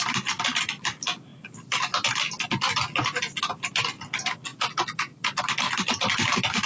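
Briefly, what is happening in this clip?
Fast typing on a computer keyboard: quick runs of keystrokes broken by short pauses.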